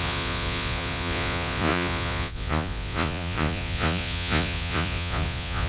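Steam locomotive hissing steadily, then, after an abrupt cut, a regular run of exhaust chuffs about two a second that quicken slightly.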